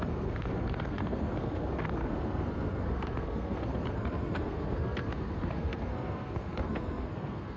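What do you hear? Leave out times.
Wind rushing over the microphone and road noise from a vehicle driving through a road tunnel: a steady loud rush with scattered small clicks.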